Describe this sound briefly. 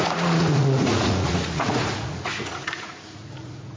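Rally car at full throttle through a bend, the engine revs climbing and dropping several times as the driver shifts and lifts.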